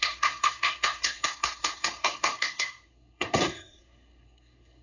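The end of a kitchen knife tapping rapidly on the stuck metal lid of a glass pasta-sauce jar, about six sharp taps a second, a trick for loosening the lid so it will open. The tapping stops about three seconds in, followed by one short, louder noise.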